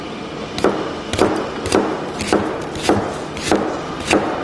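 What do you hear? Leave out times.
Chef's knife julienning sliced Korean radish on a cutting board: a single chop.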